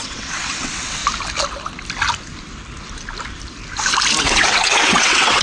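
Water splashing and streaming off a landing net as it is lifted out of the water with a caught fish in it. The net comes out about three and a half seconds in, and the sound grows much louder and stays loud to the end, with small knocks mixed in. Before that there is only faint water and handling noise.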